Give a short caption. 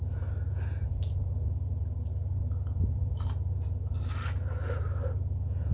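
Mouth sounds of someone biting and sucking on a ball of frozen yogurt on a stick.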